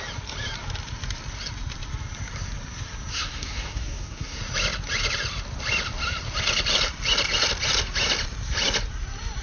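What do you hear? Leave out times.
Wind rumbling on the microphone.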